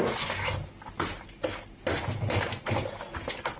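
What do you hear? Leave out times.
Metal spoon stirring fried rice salad with mayonnaise in a large bowl: irregular knocks and clinks of the spoon against the bowl, with soft scraping between them.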